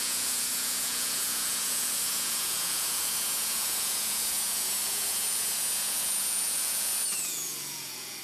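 Pro stock pulling tractor's turbocharged diesel engine running flat out under full load, with a high, steady turbo whine. About six and a half seconds in, the throttle comes off at the end of the pull and the whine slides down in pitch as the engine winds down.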